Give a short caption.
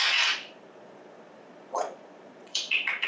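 African grey parrot calling.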